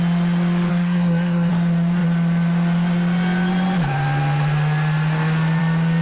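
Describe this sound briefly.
Touring race car engine heard from inside the roll-caged cabin, loud and pulling under acceleration with its pitch climbing steadily.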